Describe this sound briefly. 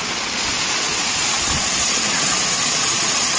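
Steady rushing of heavy water from rain-swollen waterfalls cascading over rocks and steps.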